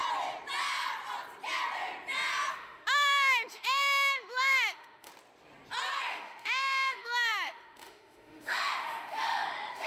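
Cheerleading squad shouting a cheer in unison: a rhythmic run of loud group shouts, each word pitched up and then dropping. The longest, loudest calls come about two and a half to four and a half seconds in.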